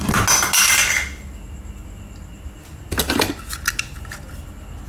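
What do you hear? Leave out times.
Die-cast Disney Pixar Cars toy cars clinking and clattering as they are handled, rummaged from a cardboard box and set down: scattered clicks with a few short spells of clatter.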